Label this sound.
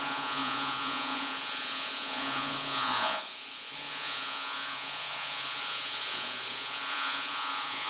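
angle grinder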